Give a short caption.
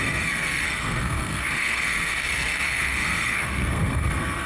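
Wind rushing over a camera microphone during a descent under an open parachute canopy, with low gusts swelling and easing throughout.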